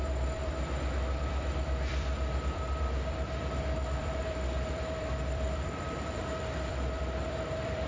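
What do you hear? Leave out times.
Norfolk Southern freight train passing over a steel bridge, with a steady deep rumble from the cars.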